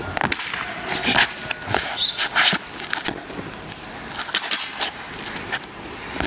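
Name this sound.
staff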